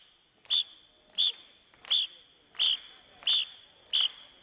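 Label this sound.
beep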